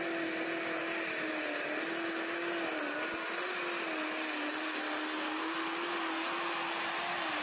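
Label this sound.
tractor engine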